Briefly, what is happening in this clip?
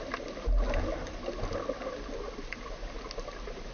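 Water sound heard underwater and muffled: a steady hiss scattered with sharp little clicks.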